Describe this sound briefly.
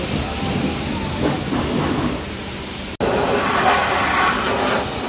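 Steady hiss of a car wash.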